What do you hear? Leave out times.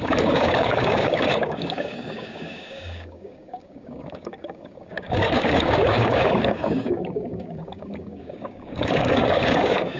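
A diver's breathing heard underwater through the breathing apparatus.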